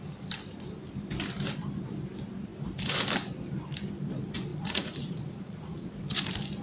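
Hands rolling a seasoned ground-beef and breadcrumb mixture between the palms into meatballs: faint, irregular squishing and rustling, with a few slightly louder soft handling noises.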